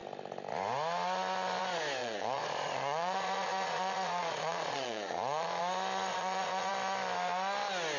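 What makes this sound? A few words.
chainsaw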